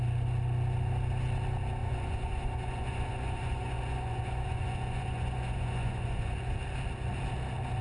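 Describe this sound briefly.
Honda CBR500R parallel-twin engine through a Two Brothers aftermarket exhaust, running at a steady cruise with wind rush.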